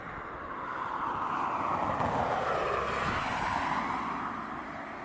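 A De Havilland Canada Dash 8 twin turboprop airliner on final approach flies past. The engine and propeller noise swells to a peak around the middle and then fades. As it goes over, a whooshing tone sweeps down and back up.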